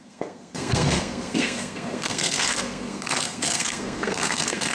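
Knife sawing through the crisp, caramelized sugar-and-butter crust of a freshly baked kouign-amann, a run of crunching, crackling strokes starting about a second in, the first with a dull thud.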